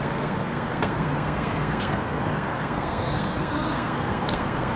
Soundscapes > Other
Suburban soundscape recorded from about 07:50 (UTC) on 21/01/2026 in the UK. This is a mixture of anthropophony (throughout and includes, aircraft, road sounds and others), biophony (birds) and geophone (wind, including some wind chimes at time). This was part of a nocturnal migration (NocMig) setup used to monitor the birds passing near the recording location. Single mic (clippy) with a fluffy as the only protection and a Zoom H1essential recorder. Birds that can be heard include (note that some are more obvious than others!): Magpie Robin Wood pigeon Feral pigeon Blue tit Dunnock Carrion crow Grey wagtail Redwing Wings can also be heard at times. Weather: light rain with gentle gusts of wind and temperature of about 7 or 8 C.